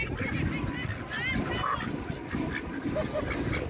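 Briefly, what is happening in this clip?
Domestic ducks quacking, with people's voices mixed in.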